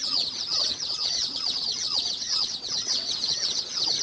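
A brooder full of ayam kampung (Indonesian native chicken) chicks peeping nonstop, many short, high, falling chirps overlapping into a continuous chorus.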